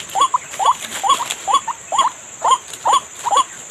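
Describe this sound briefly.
White-breasted waterhen (ruak-ruak) call.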